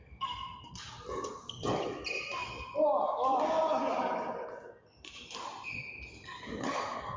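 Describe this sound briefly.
People talking, mixed with short sharp knocks of badminton rackets striking a shuttlecock and the thud of players' shoes on the court floor.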